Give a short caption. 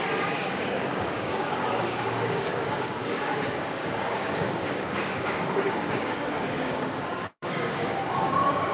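Hubbub of spectators' voices echoing in a large sports hall, talking and calling out over the wrestling.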